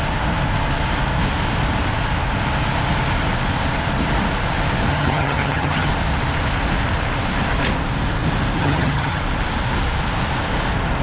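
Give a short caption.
Steady road noise of a car driving along a city street: a continuous low rumble of tyres and wind that holds at an even level.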